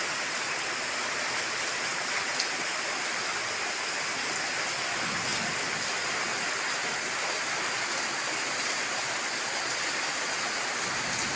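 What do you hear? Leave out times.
Heavy rain falling steadily, a dense, even hiss with a few single drops ticking out louder now and then.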